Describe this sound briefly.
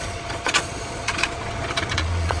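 Hard plastic clicks and taps from the head of a Ricoh MP30 portable overhead projector as it is handled: the mirror flap, focus slider and lamp housing cover being moved.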